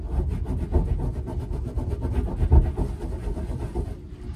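Terry microfiber cloth scrubbed hard back and forth across a black gas stovetop around a burner, a rapid rubbing. The scrubbing is lifting a sticky, stuck-on residue softened by soaking in cleaner.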